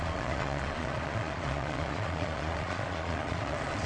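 A steady low rumble with an even hiss over it, unchanging throughout, like constant machine or ventilation noise in the room.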